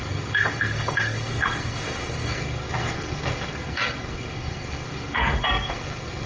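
A spoon clinking against a glass bowl as sliced mushrooms are scraped into a skillet: a few light, ringing clinks, a single one a little later, then two louder knocks close together.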